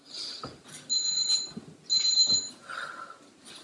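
Workout interval timer beeping twice, two steady high half-second beeps about a second apart, marking the start of a work interval. Low thumps come in around the beeps.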